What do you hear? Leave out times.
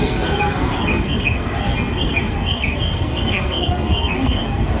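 Bird chirping.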